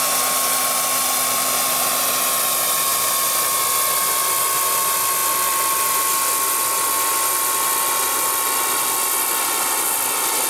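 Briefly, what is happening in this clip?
Gas-turbine engine and rotors of a large radio-controlled Sikorsky S-64 Skycrane scale model helicopter in flight: a steady, high-pitched turbine whine over a rushing hiss.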